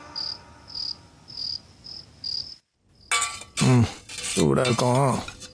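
Crickets chirping faintly in an even rhythm, nearly twice a second. About two and a half seconds in this cuts off, giving way to steel dishes clinking and a voice that is louder than the chirping.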